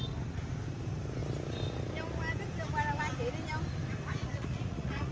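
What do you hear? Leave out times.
Outdoor ambience: several people's voices chattering faintly in the background over a steady low rumble.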